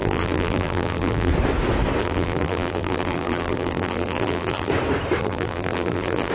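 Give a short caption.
Train cars of a steam train rolling across a trestle bridge: a steady rumble with many irregular wheel clicks and clacks.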